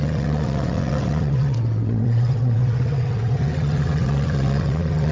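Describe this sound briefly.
Jeep Grand Cherokee's 4.7-litre V8 running under load, heard from inside the stripped cab.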